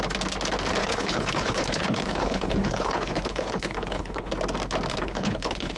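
Rain pelting a car's windshield and roof, heard from inside the car: a dense, steady patter of many drop impacts.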